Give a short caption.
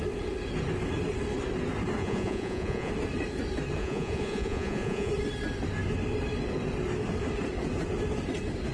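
Empty coal cars of a freight train rolling past close by: a steady rumble and rattle of steel wheels on the rails.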